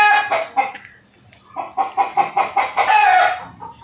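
Domestic chicken cackling: a long call at the start, a quiet pause of about a second, then a quick run of clucks that builds into another drawn-out call about two and a half seconds in.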